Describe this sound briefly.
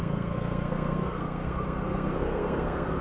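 Motorcycle engine running on the move.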